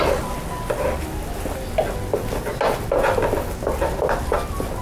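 Wooden spoon stirring and pressing thick choux pastry dough in a stainless steel saucepan, with irregular knocks and scrapes of the spoon against the pot. The dough is being cooked and dried over the heat until it leaves a film on the bottom of the pot.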